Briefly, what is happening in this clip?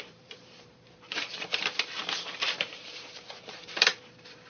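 A sheet of printer paper being folded and creased by hand: a few light taps and rustles.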